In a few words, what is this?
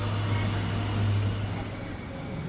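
engine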